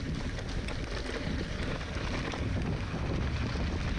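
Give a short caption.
Wind buffeting the action camera's microphone as a mountain bike rolls down a dry dirt trail, with scattered clicks and knocks from the tyres and bike over loose stones.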